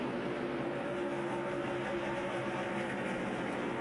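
Pack of NASCAR Nationwide Series stock cars running at racing speed, their V8 engines blending into one steady, even drone.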